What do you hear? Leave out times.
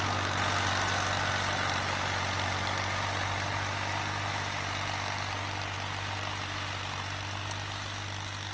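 Swaraj 960 FE tractor's diesel engine running steadily under load as it pulls a cultivator through dry soil.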